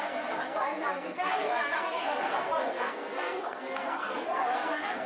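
Many people talking at once: overlapping crowd chatter at a steady level, after a very brief dropout to silence at the start.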